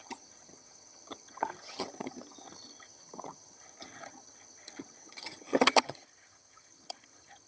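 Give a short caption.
Irregular knocks and clatter of fishing gear being handled.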